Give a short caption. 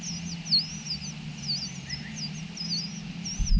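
Large niltava nestlings begging with rapid, repeated high chirps, the sound of chicks calling to be fed.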